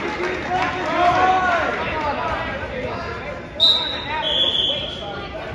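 Indistinct shouting voices, then a referee's whistle blown to stop the wrestling: one short, sharp blast almost four seconds in and a longer blast about half a second later.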